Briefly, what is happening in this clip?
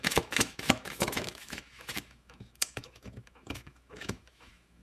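Tarot deck shuffled by hand.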